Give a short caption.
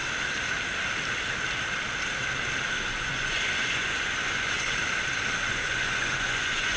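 Rushing river whitewater around a kayak running a rapid.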